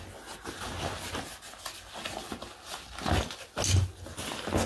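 Fabric tactical backpack being handled and turned over: faint rustling of the fabric, then three short bumps and rustles near the end, the middle one loudest.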